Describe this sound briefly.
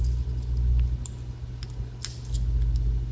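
Light clicks and taps of plastic and small metal parts as hands work the open housing of an inline power-cord switch and its small terminal screws.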